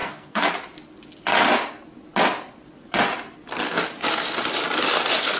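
Small decorative crystals for an electric fireplace ember bed, poured and spread by hand, clattering onto the tray. Five short bursts of clinking come about a second apart, then a longer run of continuous rattling from about three and a half seconds in until near the end.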